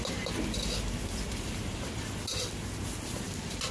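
Long-handled metal spatula clinking and scraping against a metal wok while an omelette is turned in hot oil: three quick clinks at the start, a louder one about two and a half seconds in, and another near the end.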